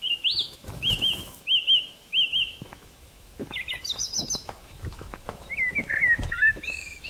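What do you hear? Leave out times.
Small birds chirping in short repeated phrases.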